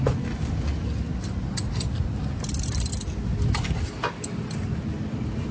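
A few sharp metal clicks and clinks as a ratchet and 14 mm socket are worked onto the front brake caliper bolts of a 2003 Lincoln Town Car, over a steady low rumble.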